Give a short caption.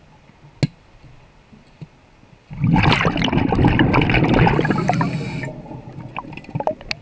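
Scuba diver breathing through a regulator underwater.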